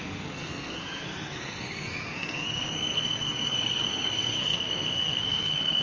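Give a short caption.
BTS Skytrain electric train pulling out of the station.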